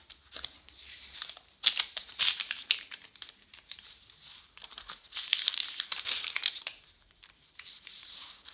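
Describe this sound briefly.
Thin plastic disposable gloves crinkling in about six short bursts as gloved hands fold and press pastry dough edges over sliced strawberries, with small sticky clicks of the dough among them.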